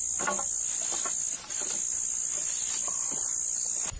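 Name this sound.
insect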